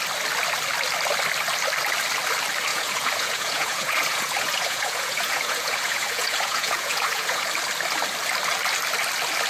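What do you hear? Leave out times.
River current rippling and splashing around a fallen tree's branches lying in the water, a steady hiss of running water.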